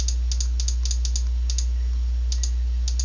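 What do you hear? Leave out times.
Computer mouse clicking repeatedly, quick sharp clicks in small irregular bunches, as the mouse steps down a scrolling list. A steady low electrical hum sits under them.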